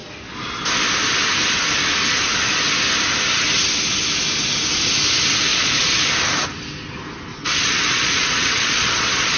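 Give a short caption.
Hiss of air from a GSI Creos PS.770 gravity-feed airbrush spraying paint in passes close to the canvas.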